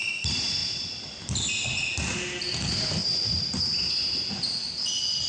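Basketball shoes squeaking on a hardwood court, many short high-pitched squeals one after another, over low thuds of the ball bouncing and feet landing.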